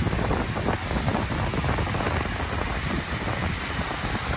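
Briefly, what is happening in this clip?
Sea surf breaking and washing up onto a sandy beach, a steady rush of water with wind rumbling on the microphone.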